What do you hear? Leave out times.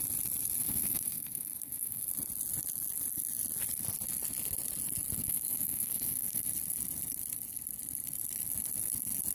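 A burning motorcycle helmet: the flames make a steady rushing hiss, with scattered small crackles and pops.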